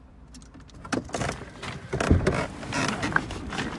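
Irregular rustling, knocks and clicks of a person shifting about and climbing out of a car's driver's seat, beginning about half a second in.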